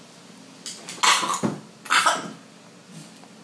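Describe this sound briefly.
A woman coughing and gagging in four short, sudden fits, reacting to a mouthful of blackstrap molasses.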